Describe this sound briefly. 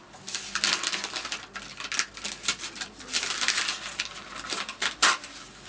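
Paper rustling and crinkling in quick, irregular scratchy bursts as notebook pages are handled and a sheet is crumpled in the hand.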